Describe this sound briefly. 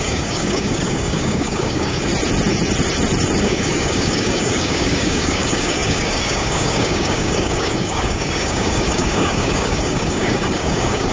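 Airboat engine and propeller running steadily, with wind rushing over the microphone.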